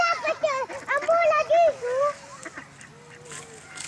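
Domestic ducks quacking: a run of loud calls in the first two seconds or so, then quieter.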